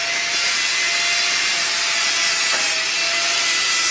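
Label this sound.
rooster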